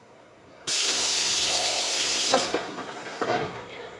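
A sudden loud hiss of compressed air from the stopped Tobu 8000 series train's pneumatic system starts about a second in. It holds for under two seconds, then fades away in a few smaller puffs.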